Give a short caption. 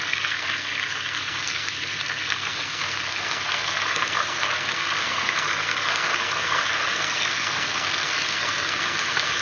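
Marinated chicken thigh deep-frying in a saucepan of oil at 350 degrees.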